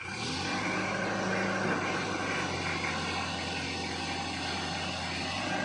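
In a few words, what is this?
forklift engine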